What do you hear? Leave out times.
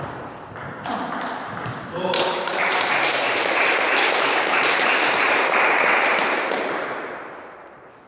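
Table tennis ball clicking off bats and the table in quick rallies, with voices in the hall. The sound comes in two stretches.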